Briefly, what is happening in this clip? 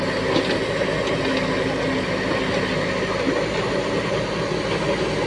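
Diesel engines of a Case 770 backhoe loader and a Sonalika tractor running together, a steady low engine note that holds level throughout with only slight changes in pitch.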